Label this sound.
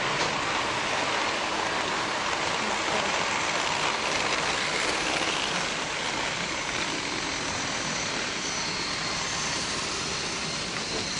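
model train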